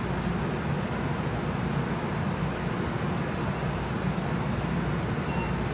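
Steady low hum and rumble inside a Siemens S70 streetcar standing at a stop with its doors open, with street traffic noise coming in. A short high beep sounds near the end.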